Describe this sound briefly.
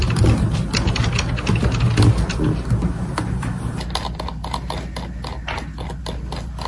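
Typing on a Samsung laptop's built-in keyboard.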